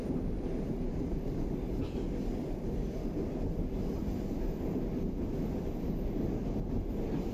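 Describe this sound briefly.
Interior running noise of an 81-760A/761A "Oka" metro car moving through a tunnel: a loud, steady, low rumble with no breaks.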